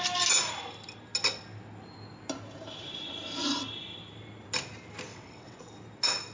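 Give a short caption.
Metal kitchen tongs clinking and scraping against the air fryer basket as pieces of marinated chicken are set in one by one.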